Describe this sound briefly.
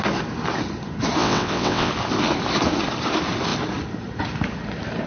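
Foam packing peanuts rustling and crunching as a hand digs through them in a cardboard shipping box, with scattered knocks and scrapes of cardboard.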